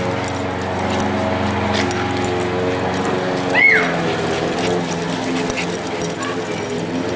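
A puppy yelps once, a short high cry that rises and then falls, about four seconds in, during rough play.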